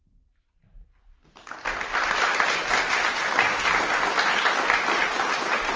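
A near-silent pause, then an audience breaks into applause about one and a half seconds in and keeps clapping steadily.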